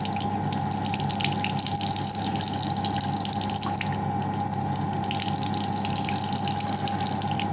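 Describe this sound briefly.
Hot water running steadily from a tap and splashing over an arm, with irregular small splashes and drips and a steady hum underneath.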